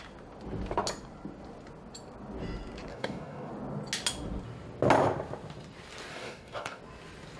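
A shoe sole being hand-stitched with an awl and waxed thread: a series of sharp clicks and knocks of hard tools against leather and wood, the loudest about five seconds in.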